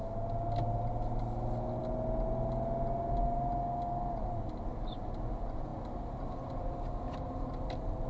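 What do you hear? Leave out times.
A car driving on a motorway, heard from inside the cabin: a steady low rumble of engine and road noise.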